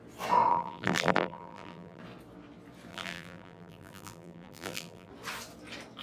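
Potato chips crunching and being chewed by mouth with no hands, in irregular short crunches. A brief loud vocal sound, with the loudest crunching, comes about half a second in.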